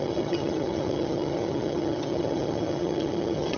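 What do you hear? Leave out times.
Steady hum of running refrigeration equipment, one constant tone under a band of noise, with light metal and plastic clinks and taps as the replacement condenser fan motor and its small parts are handled.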